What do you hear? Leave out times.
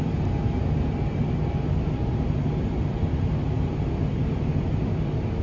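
Airbus A350-900 airliner's Rolls-Royce Trent XWB engines and airflow heard from inside the cabin: a loud, steady, deep drone.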